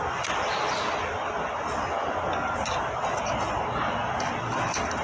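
Sharp metallic clicks from two screwdriver tips prying a steel snap ring off a transmission shaft under a rag: one loud click about half a second in, then two fainter ones, over steady background noise.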